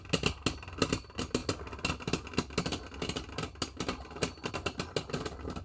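Two Beyblade Burst spinning tops, Helios Volcano and Golden Dynamite Belial, clashing in a plastic stadium. The hits make a rapid, irregular clatter of sharp clicks that keeps up throughout.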